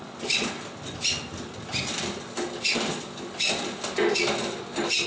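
SRAM XX Eagle AXS Transmission drivetrain being test-shifted as the cranks are turned by hand: the chain and wireless rear derailleur make sharp clicks every second or so as the chain moves across the cassette cogs.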